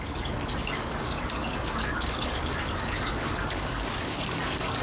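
Water trickling and dripping steadily into a bathtub fish pond, a continuous run of small drips and splashes.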